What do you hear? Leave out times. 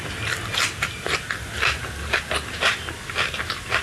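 Close-up chewing and lip-smacking of a person eating rice with dal and vegetable curry.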